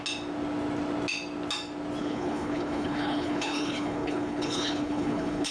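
Metal spoon clinking against a plate, several sharp clinks at irregular intervals, as rice and beef stew are scooped up. A steady low hum runs underneath.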